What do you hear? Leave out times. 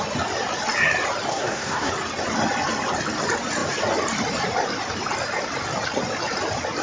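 Small stream rushing and splashing over rocks in a steady wash.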